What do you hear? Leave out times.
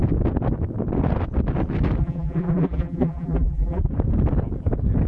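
Strong wind buffeting the microphone, a continuous rough rumble with irregular gusts.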